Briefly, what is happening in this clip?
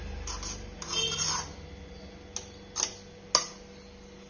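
A spoon scraping and knocking against a metal cooking pot while ghee is spooned over layered biryani rice.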